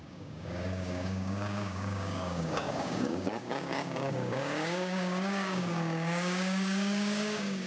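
A rally car passes on a gravel stage with its engine at high revs, over the hiss of its tyres throwing gravel. The engine note dips briefly about four and a half seconds in, then climbs and holds before cutting off abruptly near the end.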